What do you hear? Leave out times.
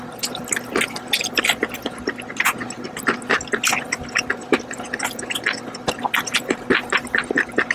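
Close-up chewing and wet mouth smacks of a person eating poached chicken and noodles.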